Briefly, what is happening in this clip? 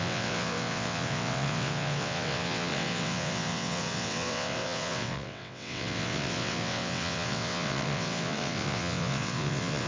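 Several compact demolition-derby cars' engines revving up and down at once, each rising and falling in pitch on its own, over a dense noisy wash.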